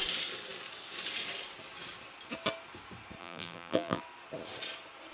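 A dry mix of hibiscus, olive leaves, rosemary, cinnamon and peppercorns pours into a stainless steel food-processor bowl with a rustling hiss over the first two seconds. Scattered light clinks and taps on the metal bowl follow, a couple of them ringing briefly, with a louder knock near the end.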